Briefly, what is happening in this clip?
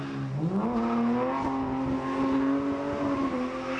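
BMW E30 325i's straight-six held at high revs in a burnout, its note rising and falling repeatedly as the throttle is worked, over the noise of spinning rear tyres.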